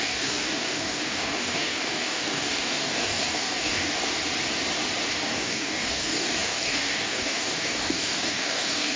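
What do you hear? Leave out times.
Steady rushing of a small river's moderate current: an even noise of flowing water that does not change.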